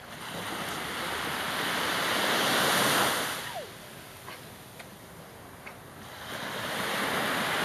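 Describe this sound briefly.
Sea waves breaking on a sandy beach.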